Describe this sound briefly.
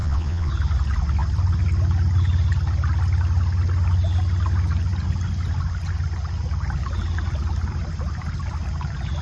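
Shallow creek water running through and around two small gold sluice boxes, with a steady low rumble beneath.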